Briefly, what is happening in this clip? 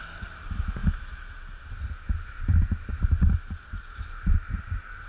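Wind buffeting the microphone of a bicycle-mounted GoPro while riding.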